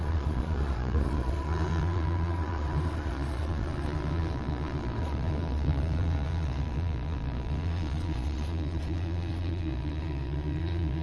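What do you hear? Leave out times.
Freight train passing close by.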